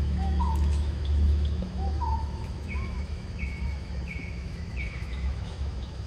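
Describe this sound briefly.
Birds calling faintly.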